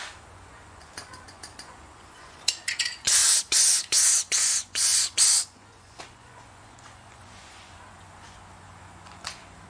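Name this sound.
spray can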